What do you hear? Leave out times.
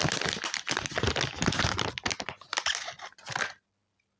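Millennium chocolate bar's wrapper being torn open and peeled off by hand.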